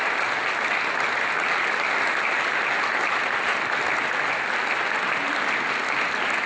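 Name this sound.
applause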